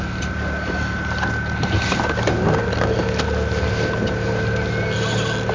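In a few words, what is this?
outboard motor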